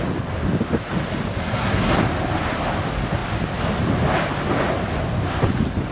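Wind buffeting the microphone at the crater rim: a steady rushing noise with small low thumps, swelling about two seconds in and again past four seconds.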